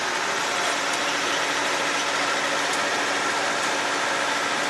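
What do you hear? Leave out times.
Tourist road train's engine running steadily as the train drives along.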